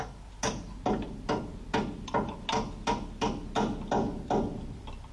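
Hammer striking a metal part, about a dozen evenly spaced blows at roughly two and a half a second, each ringing briefly; the blows stop about five seconds in.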